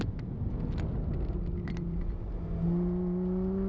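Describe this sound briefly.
Porsche sports car's engine heard from inside the cabin, pulling hard through an autocross run.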